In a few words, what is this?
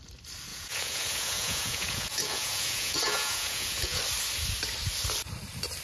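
frying food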